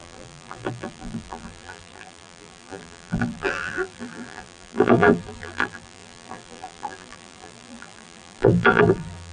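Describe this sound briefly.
Irregular light clicks and knocks aboard a small fishing boat.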